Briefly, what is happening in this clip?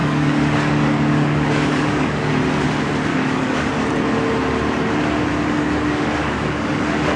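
Motorboat engine running steadily over wind and water noise.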